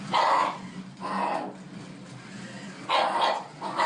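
Jack Russell terrier barking in play, four short barks with pauses between them.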